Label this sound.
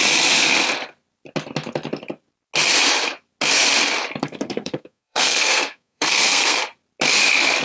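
food chopper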